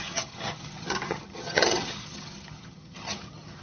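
Food sizzling faintly on a hot panini press, with a few soft knocks and scrapes as the grilled panini sandwiches are lifted off the grill plate.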